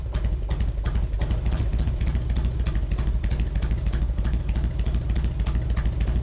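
1999 Harley-Davidson Road King's Twin Cam 88 V-twin idling steadily on its newly fitted S&S Super E carburetor, freshly started after an EFI-to-carburetor conversion and not yet jetted or tuned.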